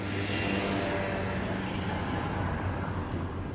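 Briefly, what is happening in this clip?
Engine of a passing motor vehicle.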